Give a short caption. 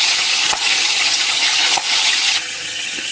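Cleaver chopping a carrot on a wooden chopping board.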